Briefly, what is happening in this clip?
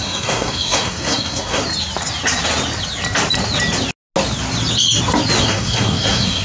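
Steel cleaver chopping vegetables on a wooden chopping block, with sharp knocks.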